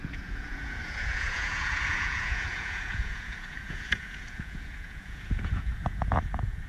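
Wind rumbling on the microphone, with a few knocks and a cluster of scrapes and thuds near the end as the carpeted cargo floor panel of the SUV's trunk is gripped and lifted.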